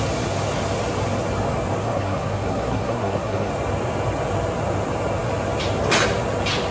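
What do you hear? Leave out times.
Vertical feed mixer running with a steady drone as feed is bagged from its discharge chute.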